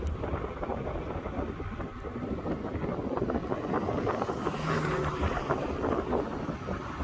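Wind buffeting the microphone of a camera carried on a moving electric unicycle, a steady rushing noise that swells briefly about four and a half seconds in.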